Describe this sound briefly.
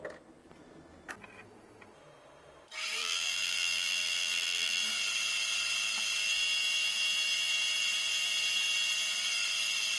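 Small benchtop metal lathe running, a steady whine with many high overtones.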